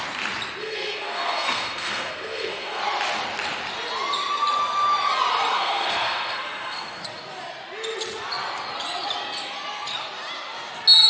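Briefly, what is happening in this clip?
Live basketball game in a gymnasium: a basketball bouncing on the hardwood court and sneakers and voices of players and spectators echoing in the hall.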